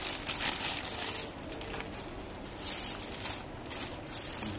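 Clear plastic garment packaging crinkling and rustling in irregular bursts as folded tops are pulled out of their bags and handled.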